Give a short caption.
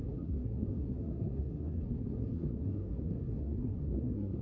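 Airbus A320 cabin noise during the climb, heard from a window seat by the wing: a steady low rumble of engines and airflow with a faint hum over it.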